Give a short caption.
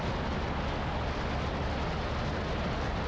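Steady rush of airflow buffeting a camera mounted on the outside of an Ercoupe 415-C in climbing flight, a heavy low rumble with a hiss above it, over the drone of its Continental C85 engine and propeller.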